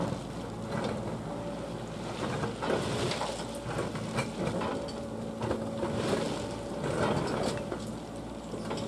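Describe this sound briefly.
Diesel engine of a road-rail excavator running steadily, with repeated metallic clanks and spells of gravelly scraping and crunching from ballast stones being worked.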